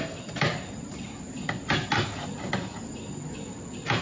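About five irregular dull knocks as heavy oil palm fruit bunches are shifted and dropped against the wooden truck bed, over a steady high insect drone.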